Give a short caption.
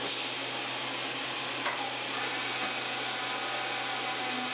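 1995 Fadal 6030HT CNC vertical machining center running with its axes traversing. A steady whirring hiss carries machine whines that change pitch as the table and spindle head move.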